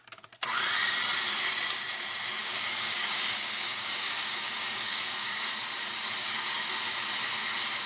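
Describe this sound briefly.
Small electric food processor processing a sticky mix of dates, raisins and nuts. After a few clicks.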